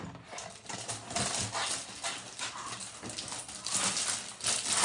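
Plastic packaging crinkling and rustling as a foam mirror in its card-backed wrapper is handled, in many short irregular crackles.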